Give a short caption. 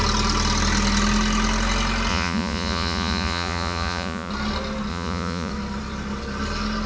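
A vehicle engine idling steadily.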